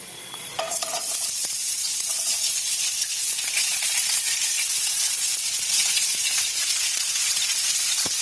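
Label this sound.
frying food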